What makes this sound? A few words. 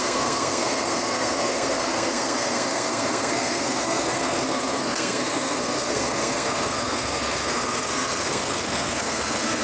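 locomotive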